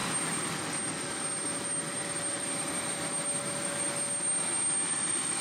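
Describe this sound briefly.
Steady cabin hum of a jet airliner taxiing.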